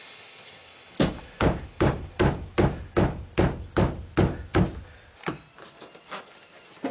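A quick run of about ten firm knocks, nearly three a second, then a few lighter, scattered taps.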